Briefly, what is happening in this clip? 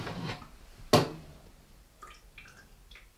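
Kitchen handling sounds.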